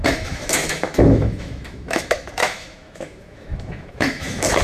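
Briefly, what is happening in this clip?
Irregular sharp clicks and knocks of airsoft play: shots from airsoft guns and the clatter of the player's gear as he moves.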